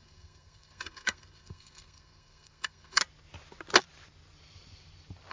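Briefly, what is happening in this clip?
A series of sharp metallic clicks from a Stoeger break-action double-barrel shotgun being handled and loaded.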